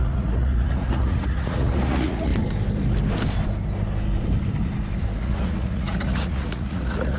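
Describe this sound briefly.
Outboard motor on an inflatable boat running steadily, a low even hum, under wind and water noise.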